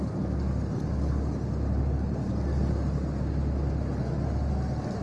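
Steady low rumble of ship engines carrying across the harbour, with wind buffeting the microphone.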